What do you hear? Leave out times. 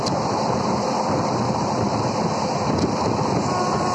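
Steady rumble and rattle of a moving passenger train, heard from beside the coach, its wheels running on the rails.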